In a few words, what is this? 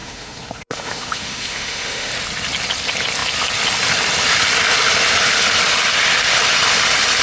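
frying oil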